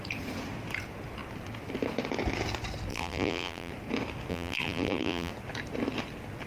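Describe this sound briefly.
Dry clay lumps and slate pencil pieces being bitten and chewed: irregular sharp crunches, with a few denser runs of crunching.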